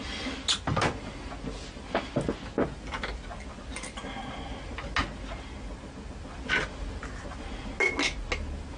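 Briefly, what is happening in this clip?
Glass and metal parts of a glass siphon coffee maker handled and fitted together: scattered sharp clinks and light knocks, irregular throughout.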